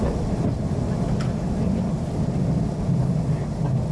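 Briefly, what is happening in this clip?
Passenger train running, heard from inside the carriage: a steady low rumble of wheels and running gear, with a couple of faint clicks.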